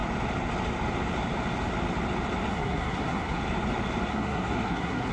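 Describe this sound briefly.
Heavy truck's diesel engine idling steadily.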